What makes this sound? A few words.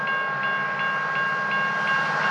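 crossing bell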